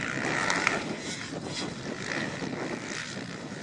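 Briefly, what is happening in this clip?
Motocross bikes' engines revving on the track, the pitch rising and falling as the riders throttle up and shift.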